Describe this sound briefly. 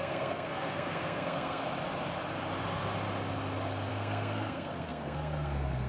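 Toyota Land Cruiser HZJ105's 4.2-litre six-cylinder diesel engine running under load as the truck crawls over rutted, steep dirt track.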